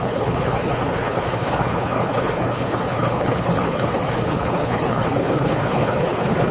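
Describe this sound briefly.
Outdoor unit of a 2012 Rheem 4-ton heat pump running in cooling mode, its compressor and condenser fan giving a steady hum.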